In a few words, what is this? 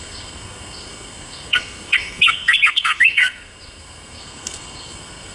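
bulbul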